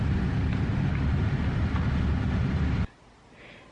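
Steady low rumble of car cabin noise with a few faint clicks, which cuts off abruptly about three seconds in, leaving a faint hush.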